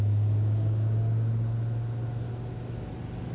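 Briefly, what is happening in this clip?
Twin Volvo Penta D13 diesel engines driving a motor yacht at full throttle: a loud, steady low drone over rushing wind and water noise.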